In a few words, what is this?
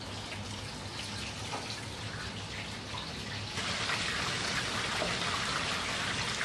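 water tap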